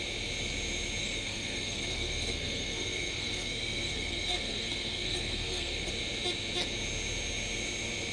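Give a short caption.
Handheld rotary tool running steadily with a high whine, its spinning bit grinding and thinning down an XPS foam club, with many small scratchy ticks as the bit bites into the foam.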